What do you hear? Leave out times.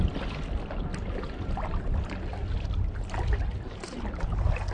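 Kayak paddling on calm water: paddle blades dipping in, with small splashes and drips falling off the blades at uneven intervals, over a steady low rumble.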